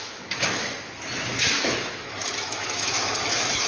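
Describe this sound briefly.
Automatic chain link fencing machine running through its weaving cycle.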